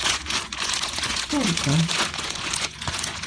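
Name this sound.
plastic bag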